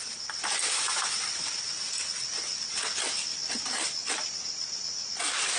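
Steady high drone of insects, with several sharp clicks through the middle. Near the end comes a loud rustling scrape as an egrek, a palm-harvesting sickle on a long pole, is pushed in among the oil palm fronds and fruit bunches.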